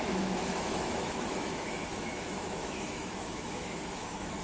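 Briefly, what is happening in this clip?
Steady rumble of a train running through a railway station.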